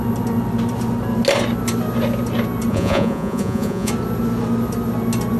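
Metal ladle knocking against a steel pot of milk that is curdling with yogurt on the stove: one sharp clink about one and a half seconds in and a duller knock a second or so later, with a few faint ticks, over a steady low hum.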